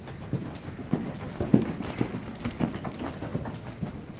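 A horse's hooves striking soft arena dirt as it lopes under a rider: dull hoofbeats in an even rhythm, a little under two a second.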